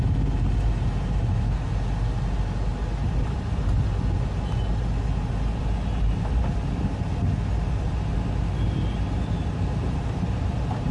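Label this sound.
car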